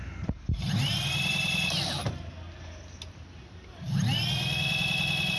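A small electric motor whirring at a steady pitch in two runs: a short one of about a second and a half, then a longer one starting about three and a half seconds in.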